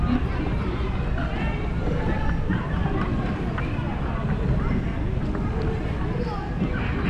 Largo do Santuário do Bom Jesus, Braga, Portugal - Lake with boats - Lake with boats
Lake with people sailling small wooden boats, Bom Jesus de Braga Sactuary. Recorded with SD mixpre6 and AT BP4025 XY stereo microphone.